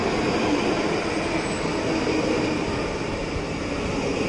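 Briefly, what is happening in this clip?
Stockholm commuter train (pendeltåg) running on the rails.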